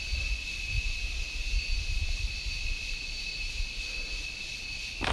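Steady high insect buzz, then a little over five seconds in a single sharp snap as a drawn fishing slingshot's rubber bands are released and the arrow is shot.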